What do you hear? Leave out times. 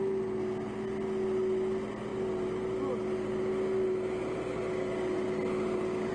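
Skid-steer loader's engine running at a steady throttle while it works a hydraulic tree spade, a constant loud drone that does not change.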